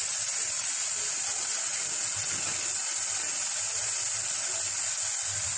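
Grated onion and whole spices frying in oil in a kadai: a steady, high sizzling hiss.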